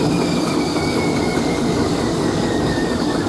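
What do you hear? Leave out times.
Hoover A3060 washing machine winding down from its final spin: the drum and motor whine falls steadily in pitch as the drum slows.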